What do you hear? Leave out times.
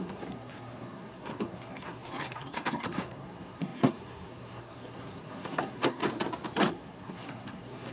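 Hand-handling noise of a thin metal airbag lid plate and a plastic dashboard: scattered light clicks, knocks and rubbing at an irregular pace.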